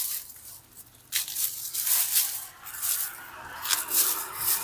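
Hands tearing and crushing fresh cassava leaves amid a crinkling plastic bag, in irregular crackling and rustling bursts. The leaves are squeezed to force out their sap so they lose their bitterness.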